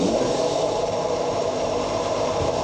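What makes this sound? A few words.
blender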